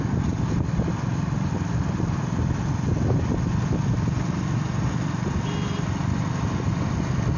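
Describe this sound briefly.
Motorcycle engine running steadily while riding, heard from on the bike itself, with a continuous rush of road noise.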